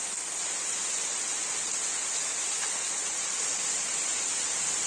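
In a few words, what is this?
rain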